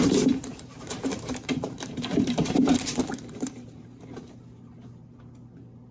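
A guinea pig squealing and scuffling in bark bedding as a python strikes at it, a rapid burst of noises over the first four seconds. Then it fades to a faint low hum.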